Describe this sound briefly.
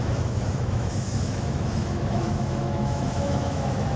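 Freight train of double-stack container well cars and autorack cars rolling steadily past, a continuous rumble of steel wheels on rail.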